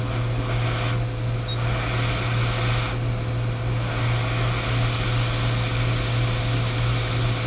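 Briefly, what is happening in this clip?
Hot air rework station blowing a steady hiss of air over a small chip to solder it onto a laptop logic board.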